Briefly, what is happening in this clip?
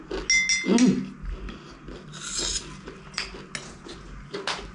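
Close-up crunching and chewing of chatpate, a spicy puffed-rice snack, in many short crackles.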